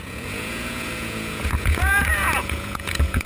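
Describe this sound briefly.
Can-Am Outlander XMR 1000R's V-twin ATV engine running at low speed on a muddy trail, its note rising and falling with the throttle.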